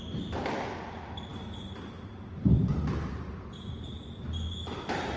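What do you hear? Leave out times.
Squash rally: the ball cracking off rackets and walls, ringing in the court, with sports shoes squeaking on the wooden floor between shots.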